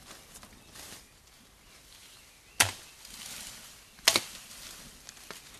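Machete chopping a thin sapling: two sharp strikes about a second and a half apart, with the leaves rustling after the first.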